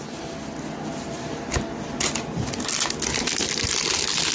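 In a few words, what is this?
foil wrapper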